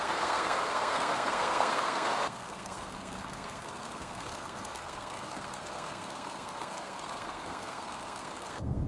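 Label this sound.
rain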